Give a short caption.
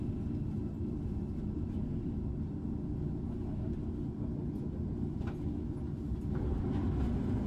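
Steady low rumble of a Shinbundang Line subway train, heard from inside, as it pulls into a station and stands at the platform.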